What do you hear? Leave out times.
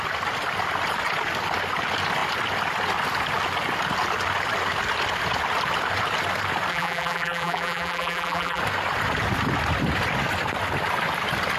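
A dense mass of fish thrashing and splashing together in shallow water, making a continuous churning, gurgling noise.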